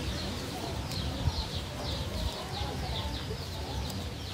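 Small bird chirping in a steady series of short, high, falling notes, about three a second, over a faint low hum.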